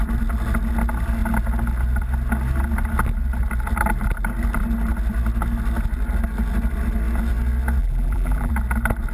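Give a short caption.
Off-road vehicle engine running steadily under way on a rough, muddy trail, with rattling and jolts from the ride.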